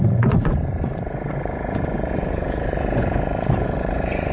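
Suzuki outboard motor idling steadily, with a brief burst of louder, irregular noise in the first second.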